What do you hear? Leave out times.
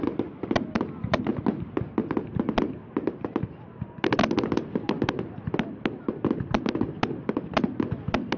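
Fireworks display.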